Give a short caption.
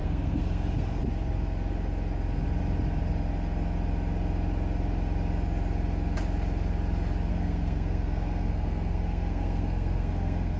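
An engine running steadily at idle.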